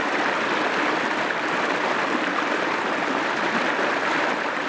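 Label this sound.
stream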